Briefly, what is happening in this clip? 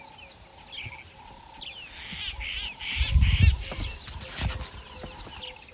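Bush ambience.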